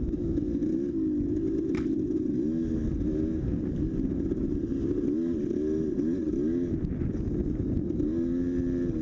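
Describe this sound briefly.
Dirt bike engine being ridden hard, its pitch rising and falling over and over as the throttle is opened and closed through the gears.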